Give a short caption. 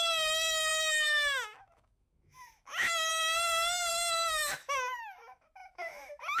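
An 8-month-old baby crying.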